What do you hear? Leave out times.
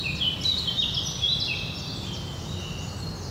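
Background songbirds singing.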